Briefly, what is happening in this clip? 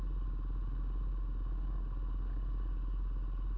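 Four-stroke dirt bike engine running while riding.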